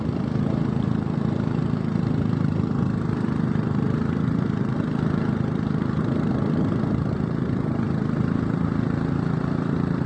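Small wooden boat's motor running steadily while the boat is under way, an even drone that holds one pitch throughout.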